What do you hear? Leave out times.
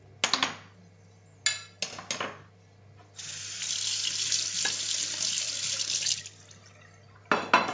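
Crockery and cutlery clinking together in short clusters.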